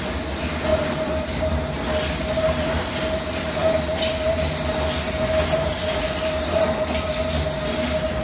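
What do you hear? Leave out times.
London Underground S-stock train pulling out of the platform: wheels clicking over the rail joints under a steady high whine.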